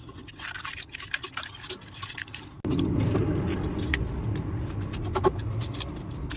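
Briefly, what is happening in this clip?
Enamelled copper magnet wire rustling, clicking and scraping as coils are worked by hand into the slots of an electric motor stator, with many small ticks like jangling keys.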